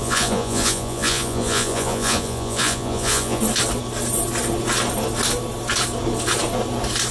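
Hand-twisted pepper grinder grinding peppercorns: faint, repeated gritty clicks at about three a second, over a low steady hum.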